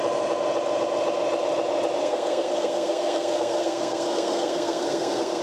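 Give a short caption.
O-gauge model train with two Union Pacific diesel locomotives pulling freight cars, running on the track: a steady mechanical hum and rumble with several held tones.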